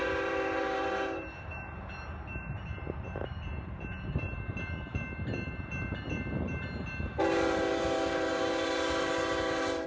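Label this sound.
train horn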